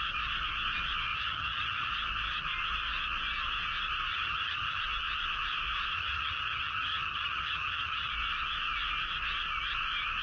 near frogs
愛知 豊田 frog